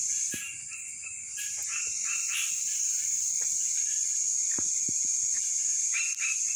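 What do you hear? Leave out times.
Night swamp chorus of frogs calling in rapid strings of short croaks, over a steady high-pitched insect drone.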